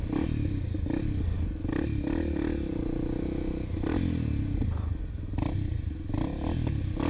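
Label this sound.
motorcycle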